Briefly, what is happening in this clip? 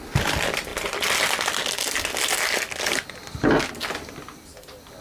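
Clear plastic sausage packaging crinkling and crackling as it is pulled open and the sausages are drawn out.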